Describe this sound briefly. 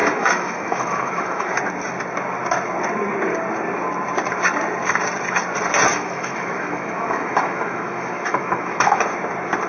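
Plastic shrink-wrap on a sealed trading-card box being cut and torn off by hand: irregular crinkling and rustling of the wrapper.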